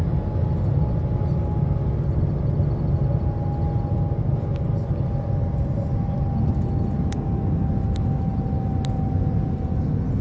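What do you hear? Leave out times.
Cabin noise inside the Shanghai Transrapid maglev train as it slows down: a steady low rumble, with a thin whine that falls slowly and evenly in pitch as the speed drops.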